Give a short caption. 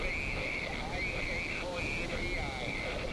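A distant amateur station's single-sideband voice coming through the Xiegu G90 transceiver's speaker on 17 meters. The voice sounds thin and garbled and sits in a steady hiss of band noise.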